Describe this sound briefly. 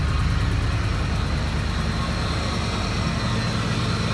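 A dashboard warning chime dings repeatedly.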